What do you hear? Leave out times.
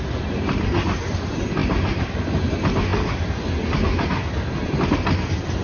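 Loaded coal hopper cars of a freight train rolling past, their wheels clicking in a steady repeating rhythm over a continuous low rumble.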